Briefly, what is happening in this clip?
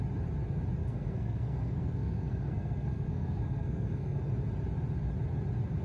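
Embraer E175's GE CF34 turbofan engines at takeoff thrust, heard from inside the cabin over the wing: a loud, steady, deep rumble as the jet accelerates down the runway and climbs out.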